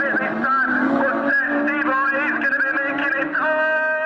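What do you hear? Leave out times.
Autograss race cars' engines revving hard, their pitch rising and falling with gear changes as the pack races round a dirt track.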